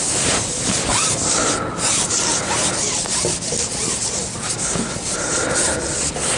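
Irregular rubbing and rasping of a carbon fishing pole being drawn back through the hands and over the pole roller while a hooked fish is played.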